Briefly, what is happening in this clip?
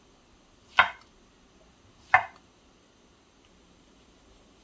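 A few separate light knocks and clinks of kitchen utensils and cookware.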